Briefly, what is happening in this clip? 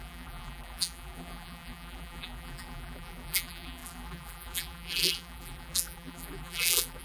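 Close-miked hand-eating of rice: irregular wet mouth smacks and clicks of chewing, with fingers squishing and mixing rice on a brass plate.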